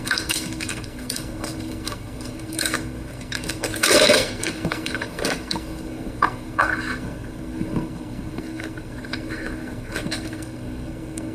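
Hard plastic blind-pack capsule being handled and pulled open by hand: scattered small clicks and plastic crackles, with one louder crinkling rustle about three and a half seconds in.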